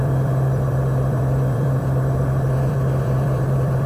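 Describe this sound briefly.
Cirrus SR20's single piston engine and propeller at climb power, a steady low drone with an unchanging hum and no change in pitch.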